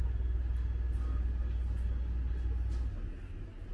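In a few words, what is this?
tourist train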